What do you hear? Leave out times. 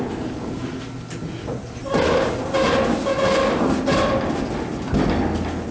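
An adjustable wrench clinks and scrapes against a brass flare fitting on a propane gas inlet as it is put on and tightened.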